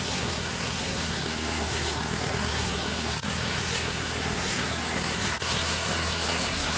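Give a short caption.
Outdoor ambience.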